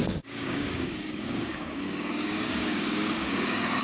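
Volkswagen Touareg's engine working under load as the SUV climbs a steep dirt slope, its revs slowly rising and getting louder. The sound drops out for an instant less than half a second in.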